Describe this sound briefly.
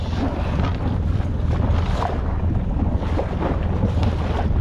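Small inflatable boat under way at sea: a steady low motor hum under wind buffeting the microphone and water slapping against the hull.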